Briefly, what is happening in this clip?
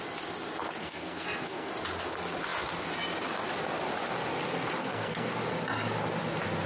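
Steady high-pitched insect drone, with scattered footfalls and handling clicks.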